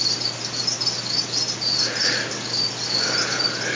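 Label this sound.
insect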